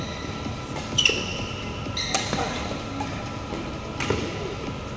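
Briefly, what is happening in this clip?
Badminton rally.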